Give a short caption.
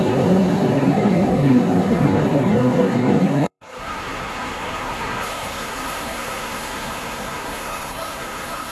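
KV03 waste oil burner with its blower fan running steadily.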